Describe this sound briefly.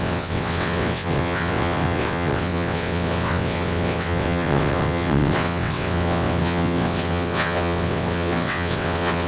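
Automatic cartoning machine packing glazed curd snack bars one at a time into cardboard cartons, running steadily with a dense, even mechanical noise.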